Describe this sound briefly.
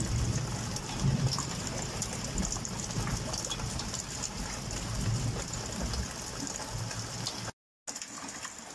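Steady heavy rain falling.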